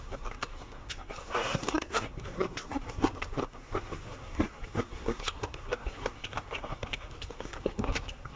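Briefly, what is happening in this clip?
Close-miked wet chewing of soft, fatty braised pork mesentery fat (cockscomb oil).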